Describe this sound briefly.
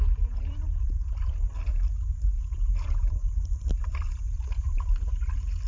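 Steady low rumble of wind buffeting the microphone, with water splashing against the side of an outrigger fishing boat and scattered small knocks.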